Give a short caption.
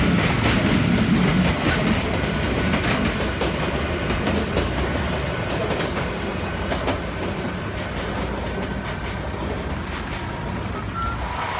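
A modern SNCF TER multiple unit passing, its wheels clicking over the rail joints, with a faint steady whine.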